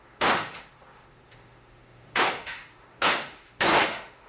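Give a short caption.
Handgun shots fired on an indoor range, about two dozen single shots at an uneven pace, sometimes in quick pairs, each with a short echo off the enclosed range.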